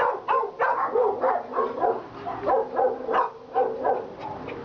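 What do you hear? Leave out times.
Many kennelled dogs barking at once, with overlapping barks running on without a break.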